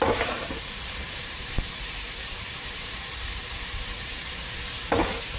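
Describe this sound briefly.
Stir-frying in a steel wok.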